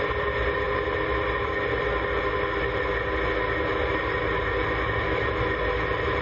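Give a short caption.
Formula Mazda race car's rotary engine running at a steady, unchanging pace, heard from on board the open-wheel car, with no revving or gear changes.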